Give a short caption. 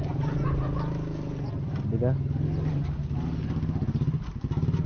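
A small engine running steadily with a low, evenly pulsing hum, with voices over it.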